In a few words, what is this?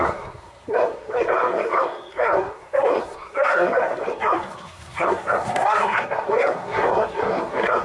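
dog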